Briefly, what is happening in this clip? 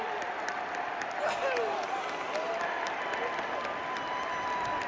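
Stadium crowd cheering and applauding just after a goal, with nearby fans shouting.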